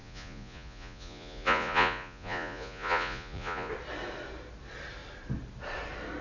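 Two sharp knocks about one and a half seconds in, then lighter clatter and rustling of a drink bottle being handled and set down on a wooden sideboard.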